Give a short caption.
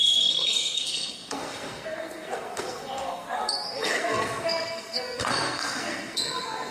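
Basketball game sounds, with players' voices, ball bounces and short high squeaks on a hardwood court.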